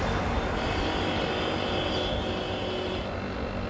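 An engine running steadily with a low hum, easing off slightly toward the end.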